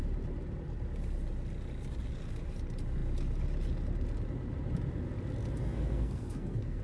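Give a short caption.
Car cabin noise while driving: a steady low rumble of engine and road heard from inside the car.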